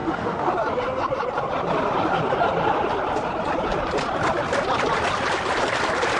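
Studio audience applauding, a dense crackling clapping that builds up and holds steady.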